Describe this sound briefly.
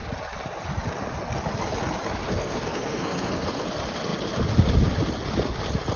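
Water gushing steadily from the outlet pipe of a solar-powered pump and splashing onto wet ground.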